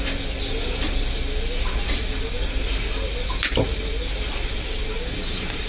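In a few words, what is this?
wire cutter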